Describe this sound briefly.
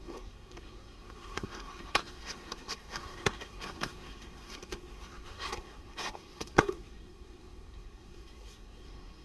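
A small cardboard parts box being opened by gloved hands and a plastic-cased CDI ignition unit slid out of it: scattered taps, scrapes and crinkly rustles.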